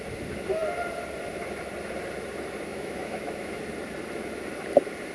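Distant diesel locomotive horn (GM 64-0974-7): one short blast about half a second in, heard faintly over a steady background hiss. A single sharp knock near the end is the loudest sound.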